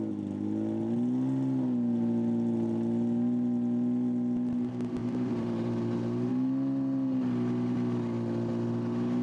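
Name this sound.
car engine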